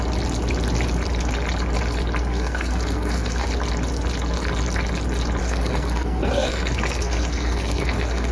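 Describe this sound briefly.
Hamburg steaks simmering in tomato sauce in an enamelled cast-iron pot, a steady fizz of small bubbles popping, over a low steady hum.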